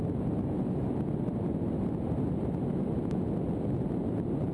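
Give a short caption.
Airflow of a paraglider in flight buffeting the camera's microphone: a loud, steady rumble of wind noise with no breaks.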